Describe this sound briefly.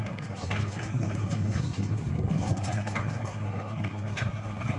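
Komatsu hydraulic crawler excavator's diesel engine running steadily with a deep hum.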